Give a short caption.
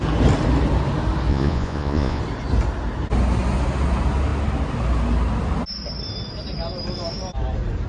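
Rumble and rattle of a Hong Kong double-decker tram running through street traffic, heard from on board by an open window.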